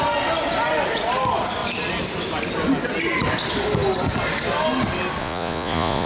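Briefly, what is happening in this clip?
Live game sound of a basketball game in a gym: the ball bouncing on the hardwood court amid players and spectators talking and calling out, all echoing in the large hall.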